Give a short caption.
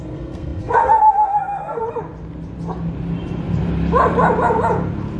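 Dog barking and yelping.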